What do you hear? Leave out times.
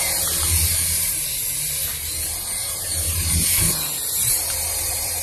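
Small toy induction-flight RC helicopter's electric motors and twin stacked rotor blades whirring at speed.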